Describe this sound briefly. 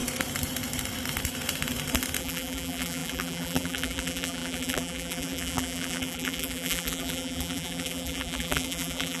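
CO2-shielded flux-cored arc welding arc crackling steadily over a steady hum during a fill pass.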